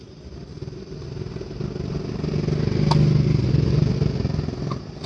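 A motor vehicle's engine passing by, a low pulsing rumble that swells and then fades. A few sharp clicks come through it, one about two and a half seconds in as scissors snip through the juice carton.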